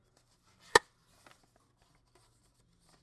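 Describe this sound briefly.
Paper envelope being handled and opened, its contents slid out.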